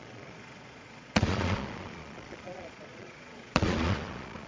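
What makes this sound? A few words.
fireworks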